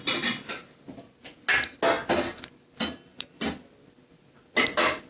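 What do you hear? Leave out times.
Intermittent clattering and clinking.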